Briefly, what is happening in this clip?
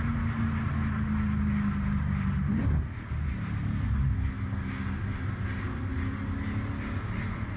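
2015 Audi RS5's 4.2-litre V8 heard from inside the cabin while cruising, through a JHM 2.75-inch catback exhaust and non-resonated downpipes with the exhaust valves open: a steady low exhaust drone.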